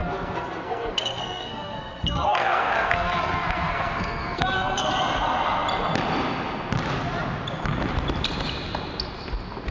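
Basketball game in a large gym with a hardwood floor: the ball bounces, sneakers squeak briefly, and players shout and call to each other. The sound echoes in the big hall, and a louder call rises about two seconds in.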